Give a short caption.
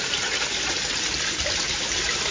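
Steady trickle of running water in a koi pond.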